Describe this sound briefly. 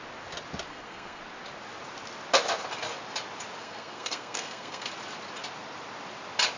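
Irregular sharp clicks and knocks, some single and some in quick clusters, over a steady hiss.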